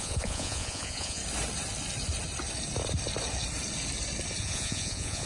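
Hot oil sizzling steadily in a pot over a wood fire as cinnamon sticks and bay leaves fry in it, with a few light clicks and knocks.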